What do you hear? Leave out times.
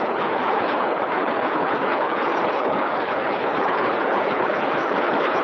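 Steady rush of wind over the camera and tyre noise from a bicycle descending fast on asphalt, with a faint steady hum underneath.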